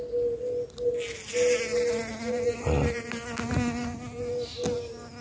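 A bee buzzing at courgette flowers as it forages and pollinates, its faint wing hum breaking off and returning several times. A single sharp click about three and a half seconds in.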